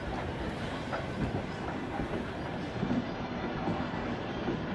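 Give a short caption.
Railway coaches and goods wagons rolling past close by: a steady rumble of steel wheels on rails, with irregular clicks and clatter from the wheels and running gear.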